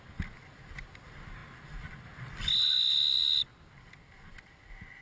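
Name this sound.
dog whistle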